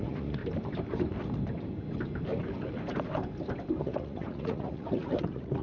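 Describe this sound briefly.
Small waves lapping and slapping against the hull of a small anchored fishing boat, an irregular run of light knocks over steady water noise, with wind on the microphone.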